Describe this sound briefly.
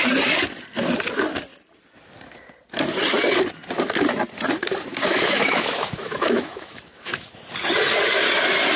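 Powered ice auger boring through ice, its motor whining under load in several runs with short stops between them.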